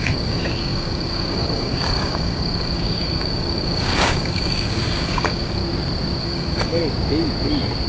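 Steady, high-pitched insect chorus holding one continuous tone, with a few faint clicks and ticks scattered through.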